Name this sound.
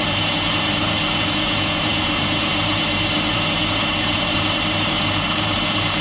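milling machine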